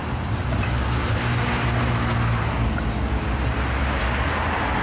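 A steady low engine drone, with a rushing noise that swells through the middle and eases near the end.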